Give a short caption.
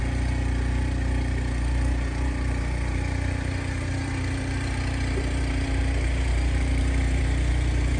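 Snowblower engine running steadily, swelling a little now and then.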